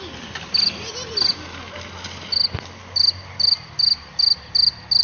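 A cricket chirping in short, high pulses, a few scattered chirps at first, then a steady run of about three chirps a second.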